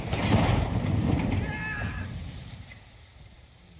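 Tall corrugated-steel grain silo toppling and crashing down onto a farm building: a loud crash of crumpling sheet metal that peaks about half a second in and dies away over the next two seconds.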